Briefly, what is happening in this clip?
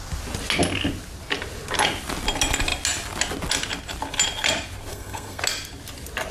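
Steel parts of a screw-type brake caliper piston compressor tool clinking and clicking irregularly as it is fitted against the brake caliper and its adapter and threaded spindle are turned by hand.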